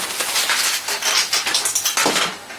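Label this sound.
paper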